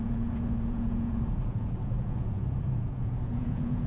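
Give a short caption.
Semi truck's diesel engine and road noise heard from inside the cab while driving, a steady low drone.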